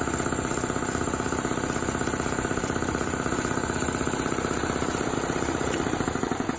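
Electric piston air compressor running, its pump knocking in a fast, even beat of about a dozen pulses a second. Near the end the beat slows and spreads out as the compressor runs down.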